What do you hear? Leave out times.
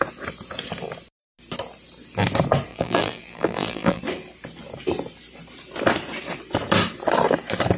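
Toy packaging being opened by hand: irregular crackling, scraping and clicking of a cardboard box, its clear plastic insert and ties as the dinosaur figure is worked free.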